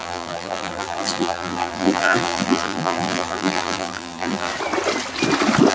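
A dog wading and paddling through shallow water, with irregular splashing and sloshing.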